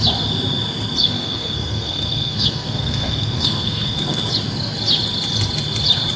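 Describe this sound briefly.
A steady high-pitched trill like an insect's, broken by brief gaps.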